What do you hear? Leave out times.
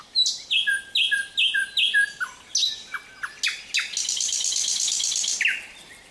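A songbird singing in phrases of quick, high chirps and trills.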